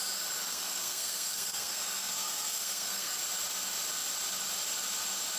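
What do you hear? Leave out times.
Lathe spinning a Jaguar XK140 crankshaft while 160-grit abrasive is held against a journal on a first polishing pass, a steady hiss over the lathe's running.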